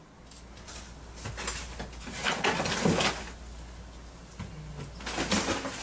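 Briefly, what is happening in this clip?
Cardboard box being opened and rummaged through: flaps and paper rustling.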